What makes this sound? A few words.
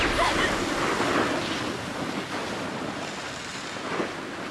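ambient noise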